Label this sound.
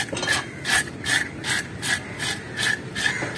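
fish scaling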